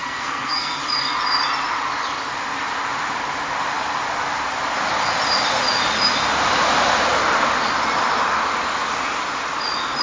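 Steady buzzing hum of a honeybee colony on the comb, swelling in the middle. Short high chirps come in little runs of three or four, three times.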